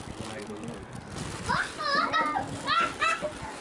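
Young children's high-pitched voices calling out as they play, several short calls in the second half. Before them, a plastic bag and foil wrapping rustle and crinkle as a hand rummages in it.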